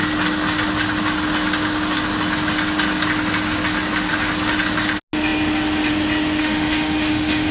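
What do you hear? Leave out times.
Rotary tablet press for two-layer dishwasher tablets running: a steady motor hum under a dense, even mechanical clatter. The sound cuts out briefly several times.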